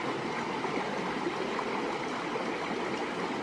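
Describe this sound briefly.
Rushing water of a rocky mountain stream.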